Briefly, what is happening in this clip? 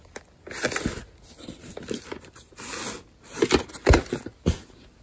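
A plastic clamshell VHS case being handled and turned over on a cloth surface: scattered rustling with sharp clicks and knocks.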